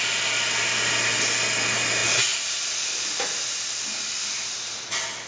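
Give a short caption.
Rotary blister former/sealer cycling: three long stretches of steady hiss over a low hum, broken by quieter gaps with sharp mechanical clicks and clunks as the machine moves between steps.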